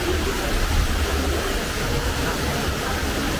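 Steady, even rushing noise with no distinct events, like falling water or wind.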